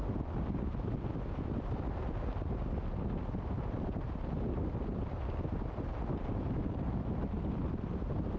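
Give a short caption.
Steady wind rushing over the microphone on a boat at sea, with the wash of the water beneath; a dense, low noise with no breaks.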